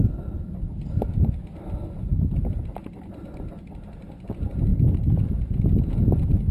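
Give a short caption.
Uneven low wind rumble on the camera microphone, with scattered knocks and rattles from a mountain bike being pushed up rough stone steps.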